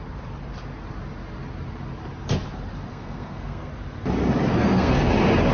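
City street traffic: a steady low rumble of road vehicles, with a single sharp click a little before the middle. Near the end a louder rush of a vehicle passing close by swells and then eases off.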